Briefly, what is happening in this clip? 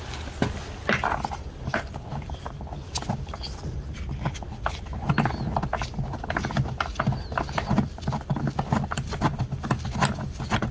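Socket wrench and bolts being worked on a scooter's plastic body panel.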